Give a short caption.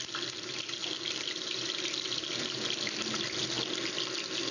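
Milkfish steaks and ginger slices frying in hot oil in a pan: a steady sizzle.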